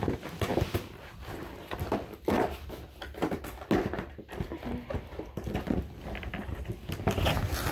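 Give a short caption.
Toy packaging being unwrapped by hand: plastic and card crinkling and tearing in irregular bursts.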